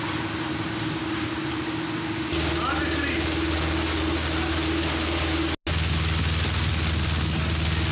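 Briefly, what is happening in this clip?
Steady hum over a mix of traffic-like rumbling.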